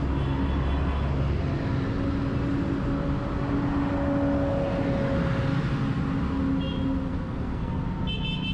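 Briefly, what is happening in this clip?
Large farm tractors' diesel engines running as they drive past one after another, the rumble swelling and fading with each. Horns toot in short blasts several times.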